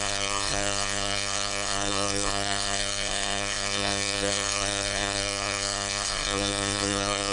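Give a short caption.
Steady electrical hum and buzz with a dense ladder of overtones reaching high up: electrical interference noise on the recording, which the uploader puts down to the inverter running the lights.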